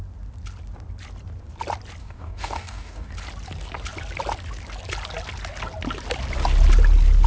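Many small water splashes over a steady low rumble, growing denser, then two loud deep surges of water: one about six and a half seconds in and another right at the end.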